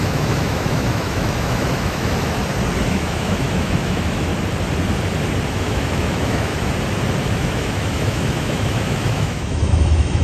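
Steady rushing hiss of a mountain river pouring over a concrete check dam. Near the end the hiss thins and a low rumble of wind on the microphone comes in.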